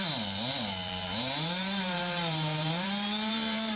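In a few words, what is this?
wheel loader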